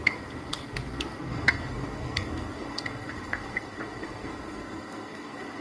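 Cooking oil poured in a thin stream from a bottle into a wok, pooling with a scatter of small liquid plinks and drips that thin out toward the end.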